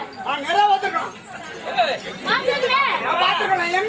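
Speech only: lively spoken stage dialogue between two performers, one voice high-pitched.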